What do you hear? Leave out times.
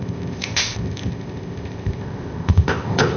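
Dungeness crab leg shell cracking in a metal crab cracker.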